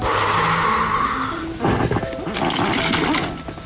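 A person blowing out a long breath for about a second and a half, then a second, rougher burst of breath-like noise: a smoker exhaling.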